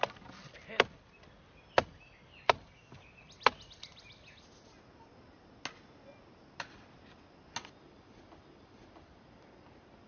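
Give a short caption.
A hand blade chopping into a dry tree branch.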